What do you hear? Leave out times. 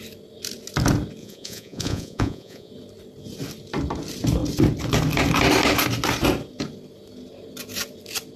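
Red bell pepper being torn open, cored and sliced with a small knife on a wooden board.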